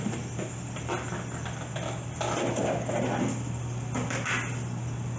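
Chicken pieces being shaken in flour inside a lidded plastic container, then the container being handled and opened, with a few sharp plastic clicks about four and a half seconds in. A steady low hum runs underneath.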